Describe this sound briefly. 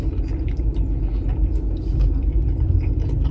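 A man chewing a mouthful of burger close to the microphone, with small wet mouth clicks, over a steady low hum.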